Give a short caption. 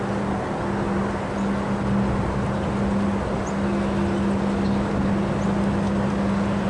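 Windstorm gusting through bare trees as a steady rushing noise.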